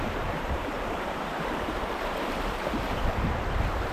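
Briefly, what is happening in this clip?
Rushing water of a shallow river rapid around a canoe.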